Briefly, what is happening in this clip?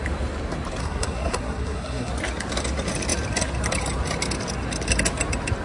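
City street ambience: traffic running along the road.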